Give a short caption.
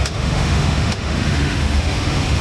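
A metal spatula scraping and clanking against a wok as beef and basil stir-fry and sizzle, with many short sharp clicks over a loud steady low roar from the burner beneath.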